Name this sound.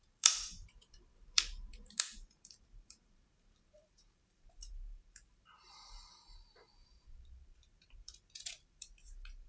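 smartphone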